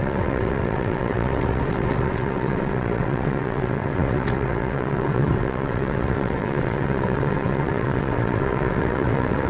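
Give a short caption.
Car engine and tyre noise heard from inside the cabin while driving on a city street: a steady low rumble and hum.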